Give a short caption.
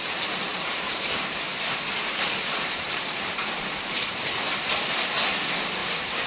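Heavy rain falling steadily: a continuous rushing hiss, with a few faint ticks.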